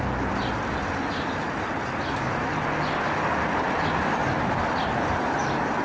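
Steady outdoor background noise with a small bird chirping again and again, a short high chirp roughly once a second.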